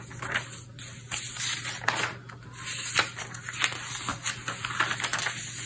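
Pages of a Hobonichi Cousin planner being turned and handled: irregular soft paper rustles and light taps.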